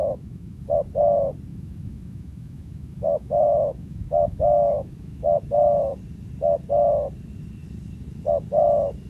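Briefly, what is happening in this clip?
Spotted dove (tekukur) cooing.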